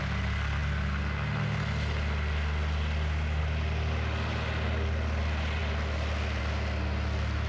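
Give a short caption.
Douglas DC-3's twin radial piston engines running at takeoff power with heavy propeller noise as the aircraft rolls down the runway.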